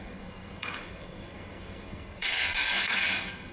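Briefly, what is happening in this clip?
Hand hammer striking the metal table and fence of a Kalsi wood planer.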